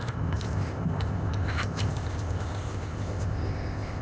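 Carving knife cutting shavings from a wooden lure blank: a few faint, crisp scrapes and clicks as the blade bites the wood, over a steady low hum.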